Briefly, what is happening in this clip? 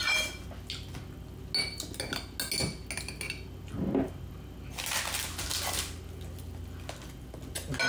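Table knife clinking and scraping against dishes and a jam jar while strawberry jam is spread on a raisin scone.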